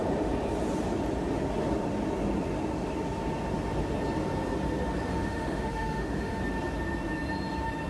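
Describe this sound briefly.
Metro train pulling into a station and slowing to a stop, with squealing wheels and rumble fading as it slows and a motor whine falling in pitch.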